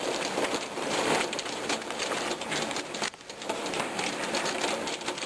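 Heavy rain mixed with small hail pattering on a wooden deck and window glass: a dense steady hiss full of rapid ticks, easing briefly about three seconds in and again near the end.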